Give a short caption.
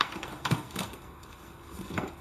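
Capsule-toy vending machine with a cardboard body having its dial turned by hand.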